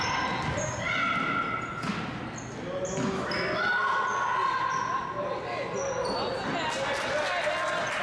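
Basketball being dribbled on a hardwood gym floor, with repeated bounces and many short, high squeaks of sneakers sliding on the floor, echoing in a large gymnasium.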